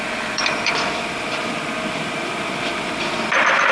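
Steady mechanical hum of kitchen equipment, with a few light clinks of a utensil about half a second in and a short burst of hissing noise near the end.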